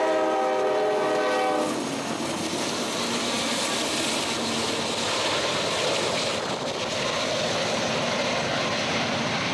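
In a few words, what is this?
train horn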